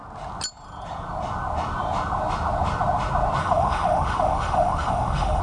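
A single sharp metal click about half a second in, as the Zippo lighter's lid flips open. After it comes a louder wailing tone that rises and falls about three times a second, like an emergency vehicle's siren yelp.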